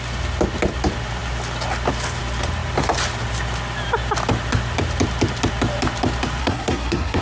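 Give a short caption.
Claw hammer tapping repeatedly on the ice-coated edge of a car door to crack the ice that has frozen it shut.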